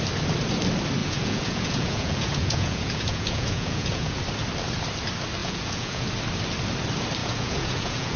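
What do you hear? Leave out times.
Light rain falling softly on a window, steady throughout, with distant thunder rumbling low in the background.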